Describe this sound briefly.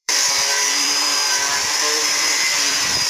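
Angle grinder with a sanding disc running against the edge of a wooden board: a loud, steady high whine after a brief first burst, its pitch sagging slightly as the disc bears on the wood.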